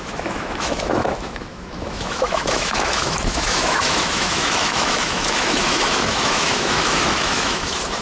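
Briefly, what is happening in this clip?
Rushing river water and wind on the microphone, with short rustles and snaps of reed leaves brushing past.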